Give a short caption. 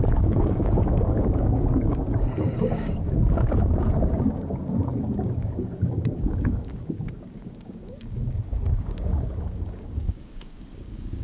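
Underwater water noise: a low, uneven rumbling rush that swells and eases.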